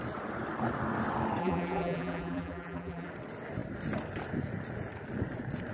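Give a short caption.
Bicycle being ridden over concrete sidewalk and pavement: steady rolling noise from the tyres, with many small clicks and rattles from the bike.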